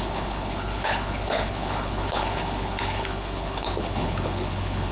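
Scattered light taps and clicks, about seven in all at irregular spacing, as the halves of a giant chocolate egg shell and the plastic toy capsule inside are handled.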